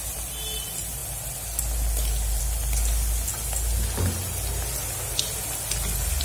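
Batter-coated okra (bhindi) deep-frying in hot oil in a steel kadai: a steady sizzling hiss with scattered crackles and pops over a low rumble.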